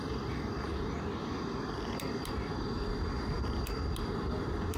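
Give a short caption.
Three pairs of short sharp clicks as the odometer/trip button on a 2004 Harley-Davidson Night Train's speedometer is pressed and released, over a steady background hiss and rumble.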